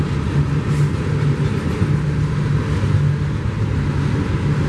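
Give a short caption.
Freight train of boxcars and tank cars rolling past at a grade crossing.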